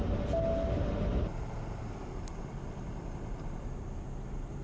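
Road and engine noise heard inside the cab of a Ford Super Duty pickup with a 6.7-litre diesel, driving along a highway. About one and a half seconds in, the sound drops abruptly to a quieter, steadier rumble.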